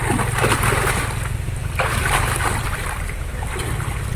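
Water sloshing and splashing as people wade through a shallow muddy pond, dragging a seine net through the water, with wind rumbling on the microphone.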